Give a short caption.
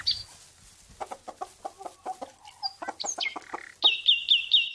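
Chickens clucking, mixed with high chirps, in rapid runs of short calls.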